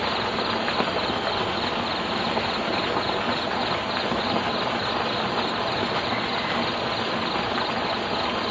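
Steady outdoor hiss, with a fast, regular high chirping of about five pulses a second running through it.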